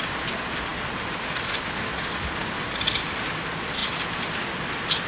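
Kitchen knife slicing through an onion held in the hand: faint, short, crisp cuts coming irregularly, about one a second.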